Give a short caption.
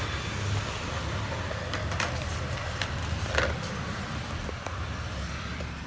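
Kittens mewing now and then in short high calls, among scattered light knocks and clicks.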